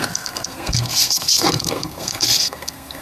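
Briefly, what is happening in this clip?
Camera handling noise.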